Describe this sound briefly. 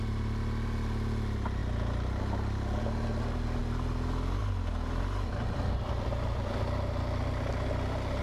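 BMW R1200 GS Adventure's flat-twin boxer engine heard from the rider's own bike, with wind and road noise.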